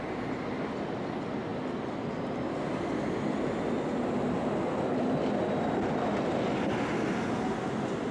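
Diesel engine of a Scania-chassis Marcopolo Paradiso 1800 DD G7 double-decker coach pulling away at low speed, a steady rumble that grows louder as the coach comes closer.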